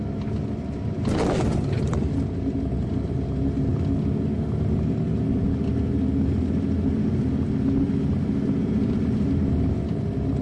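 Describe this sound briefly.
Inside a 2007 MCI D4500CL coach under way: its Caterpillar C13 ACERT diesel engine and Allison B500 automatic transmission running as the bus drives. The engine pitch holds steady.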